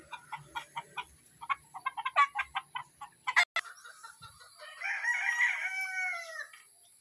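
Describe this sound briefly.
Gamecock roosters in wire pens crowing in turn, about six crows spread through, with short clucks in between.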